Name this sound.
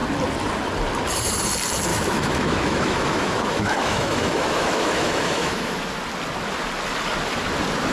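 waves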